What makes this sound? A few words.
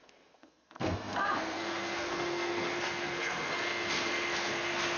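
vacuum cleaner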